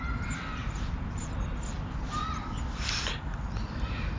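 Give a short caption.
Crow cawing a few times over a steady low rumble.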